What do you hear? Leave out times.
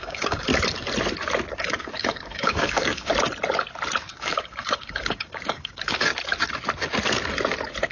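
A large dog lapping water from a small plastic tub, a fast, uneven run of wet laps and splashes.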